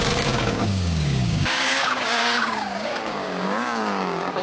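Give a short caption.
Lancia Delta Integrale rally cars' turbocharged engines.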